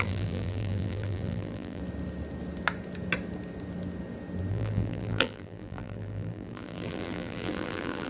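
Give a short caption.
Waffle batter sizzling on the hot plates of a waffle cone maker.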